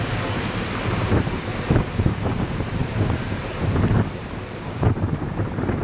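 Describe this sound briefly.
A pack of track bikes rolling past on wooden velodrome boards.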